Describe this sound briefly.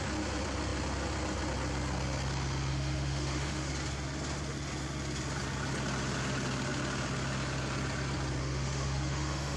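Diesel engine of a dump truck running steadily close by, a constant low hum with small shifts in pitch.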